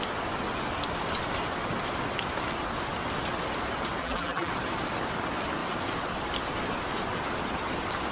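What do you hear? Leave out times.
Steady rain falling: an even hiss with many scattered sharp drop hits.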